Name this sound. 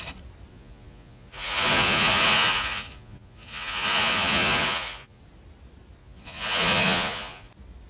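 beads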